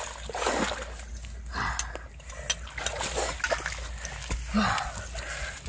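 Water splashing and dripping as a freshly caught fish is lifted out of shallow water and carried onto the grass, with scattered sharp knocks and a few short vocal sounds.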